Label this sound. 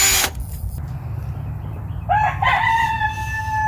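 drill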